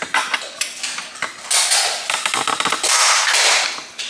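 Nerf Strongarm dart blaster being worked: sharp plastic clicks from priming the slide and turning the cylinder, and two puffs of darts being fired about a second and a half apart, the second the loudest.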